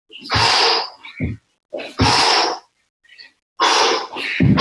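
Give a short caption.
A man breathing hard through plank jumps.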